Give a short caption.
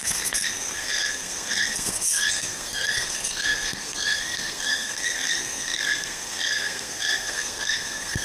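Toucans calling.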